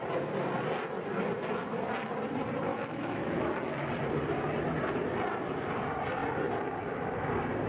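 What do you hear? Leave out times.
Fighter jet engine noise, loud and steady, as the jet manoeuvres overhead.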